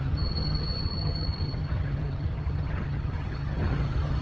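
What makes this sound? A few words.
road traffic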